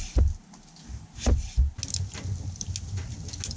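Several dull, low thumps, then a low rapid rumbling scattered with light clicks from about halfway in.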